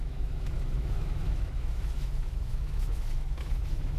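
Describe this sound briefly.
Steady low rumble inside the cab of a 1988 Toyota 4Runner under way on snow, from its 3VZ-E 3.0 L V6 engine and drivetrain.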